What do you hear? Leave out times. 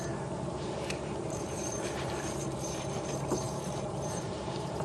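Ultralight spinning reel being cranked against a hard-pulling fish: a steady soft whirring with a couple of light clicks.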